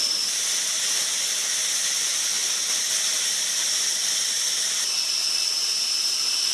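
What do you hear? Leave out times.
Panavia Tornado GR4 jet running on the ground: a steady high-pitched turbine whine over a constant hiss. The whine shifts slightly in pitch and level a few times.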